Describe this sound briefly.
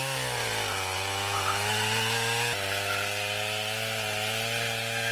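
Husqvarna 572XP 72 cc two-stroke chainsaw with a 28-inch bar and Oregon RD ripping chain.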